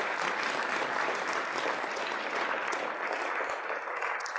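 Audience applauding: a dense, steady round of many people clapping.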